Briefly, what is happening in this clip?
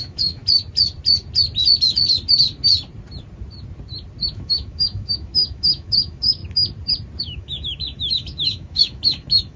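Call duck ducklings peeping.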